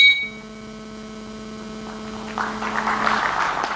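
A rapid high ringing, about five strikes a second, stops in the first half second. It leaves a steady low electrical hum from the sound system. About two and a half seconds in, a rough, crackly noise rises and then fades as the audio ends.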